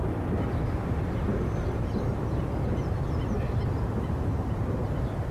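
Steady low outdoor rumble of field-recording background noise, with a few faint short high bird calls in the middle.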